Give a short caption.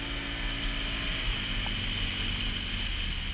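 Can-Am Renegade 570 ATV's V-twin engine being ridden.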